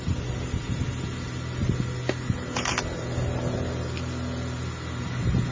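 Steady low hum of an idling engine, with gusts of wind rumbling on the microphone.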